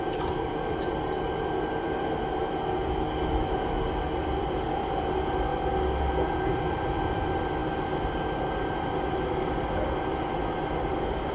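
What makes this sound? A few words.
machine hum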